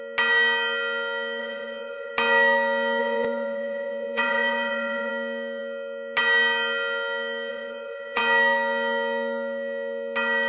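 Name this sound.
bell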